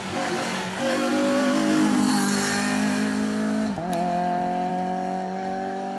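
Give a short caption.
Renault Clio II rally car's four-cylinder engine under hard acceleration.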